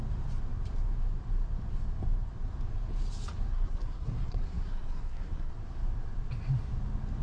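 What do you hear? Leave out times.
Toyota Tundra pickup crawling along a rough off-road trail, heard from inside the cab: a steady low rumble of engine and tyres, with a few brief higher rustling or scraping noises now and then.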